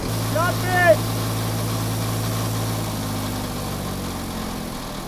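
Fire engine's motor running steadily, its note stepping to a new steady pitch about half a second in. Two brief shouted calls come over it early on, and the engine sound cuts off abruptly just before the end.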